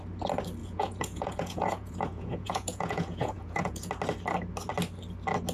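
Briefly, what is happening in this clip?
A metal spoon and fork clicking and scraping against a ceramic plate as a piece of beef shank is pulled apart, in a quick, irregular run of clicks, with close-miked chewing.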